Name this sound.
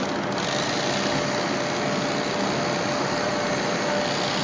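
bag closing machine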